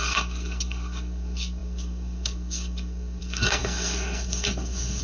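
A sheet of paper being folded and creased by hand, with faint rustling and a few sharper crinkles, the loudest about three and a half seconds in.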